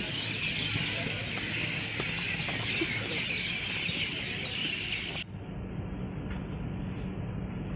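A steady high chirring of insects, typical of an outdoor evening, cuts off suddenly about five seconds in. It gives way to quieter indoor room tone with a low steady hum.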